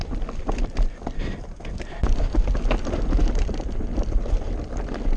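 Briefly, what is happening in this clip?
Mountain bike, a Scott Genius 720 Plus, riding over rough, rocky trail: a constant irregular clatter of tyres on stones and rattling frame parts, over a low rumble of wind on the microphone.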